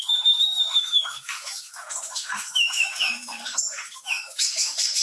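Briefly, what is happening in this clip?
A caged male kolibri ninja (van Hasselt's sunbird) singing a rapid, busy string of high, sharp chirps and short trills, repeated without pause.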